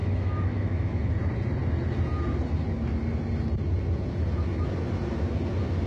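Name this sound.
bus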